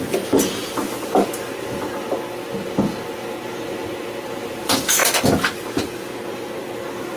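Scattered knocks and thuds of a plywood shower pan being handled and set into place on a van's ribbed metal floor, with a denser run of clatter about five seconds in, over a steady low hum.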